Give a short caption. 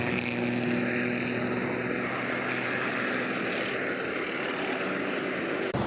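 Diesel bus engines running as buses drive past.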